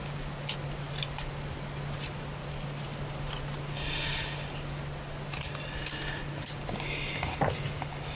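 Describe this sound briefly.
Small craft scissors snipping through thin card around a stamped image: faint, irregular snips and clicks. A steady low hum runs underneath.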